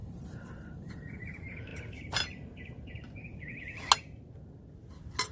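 Three sharp metallic clicks from a hand-held metal weed-extractor tool being worked into the lawn, the loudest about four seconds in. A bird chirps a quick run of short, high notes underneath for about three seconds.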